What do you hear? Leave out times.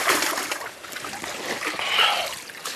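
Water splashing and sloshing in the shallows at the shore's edge as a keep net is worked in the water, in irregular bursts.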